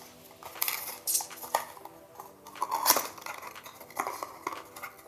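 Cardboard packaging being handled: a small cardboard inner box is slid out of a watch box and turned over in the hands, making a string of scrapes, rubs and light knocks.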